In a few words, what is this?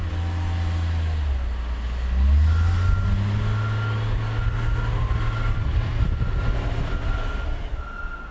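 wheel loader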